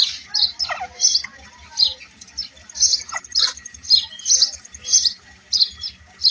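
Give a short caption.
Birds chirping.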